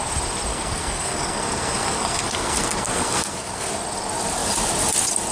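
A dog pushing through dry weeds and brush, the stems crackling and rustling in scattered bursts that grow louder near the end, over a steady high insect trill.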